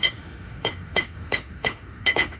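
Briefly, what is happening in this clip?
Steel hammer tapping on a socket used as a drift, driving a new 6004 pilot bearing into the centre of a flywheel.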